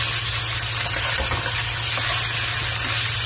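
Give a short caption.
Marinated chicken pieces sizzling steadily as they fry in a nonstick pan. A spatula stirs and turns them, with a few sharp clicks and scrapes against the pan.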